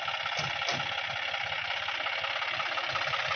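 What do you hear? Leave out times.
John Deere 5050 tractor's diesel engine running hard while the tractor rears up on its rear wheels.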